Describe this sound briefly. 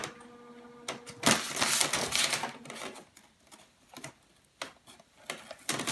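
Inkjet printer printing: the print head and paper feed clicking and whirring in quick irregular runs.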